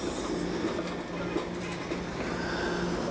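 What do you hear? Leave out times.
SEPTA Kawasaki light-rail trolleys running on curved street track.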